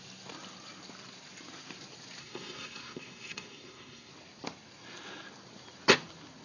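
Footsteps and knocks of a person climbing aboard a pontoon boat on its trailer, over a faint steady hiss; the loudest is a single sharp knock about six seconds in.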